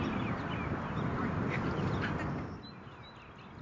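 Wind buffeting the microphone with birds calling over it; about two-thirds of the way in the rumble drops off and only quieter outdoor background with a few bird chirps remains.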